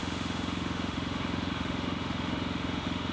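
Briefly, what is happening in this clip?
Timbery M120 band sawmill's motor running steadily.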